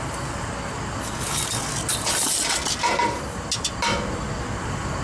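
Soft copper refrigeration tubing being pulled off its coil and handled: about three seconds of scraping and rustling, starting a little over a second in, with a few sharp metallic clicks and short ringing clinks near the end.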